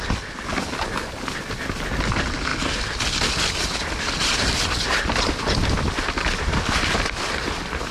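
Mountain bike riding down a trail of wet leaves, mud and light snow: the tyres rolling over the ground and the bike rattling with steady clicks and knocks, with wind buffeting the microphone.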